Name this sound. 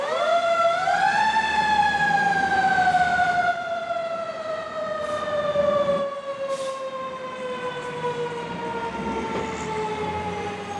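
fire engine siren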